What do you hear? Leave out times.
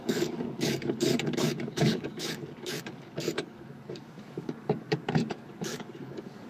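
Plastic clicks, knocks and rattles from the overhead map light and console assembly of a 2008 Subaru Outback as it is handled and pushed into place in the headliner.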